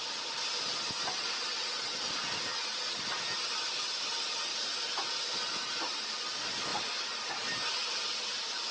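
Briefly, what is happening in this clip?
Large band saw running steadily.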